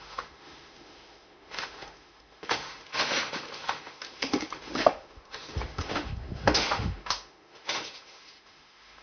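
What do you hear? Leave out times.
Paper rustling and crinkling, with scattered clicks and knocks, as old papers and certificates are handled and put down.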